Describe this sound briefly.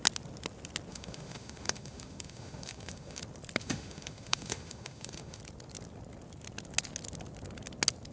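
Wood campfire burning: a steady low rush of flame with frequent, irregular sharp crackles and pops from the logs.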